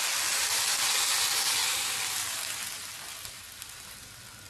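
Sautéed vegetables in a hot wok sizzling as vegetable broth is poured over them. The hiss fades away over the second half as the broth covers the pan.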